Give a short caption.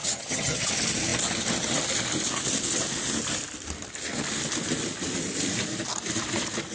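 Small wheels of a folding two-wheeled hand cart rolling and dragging over loose gravel.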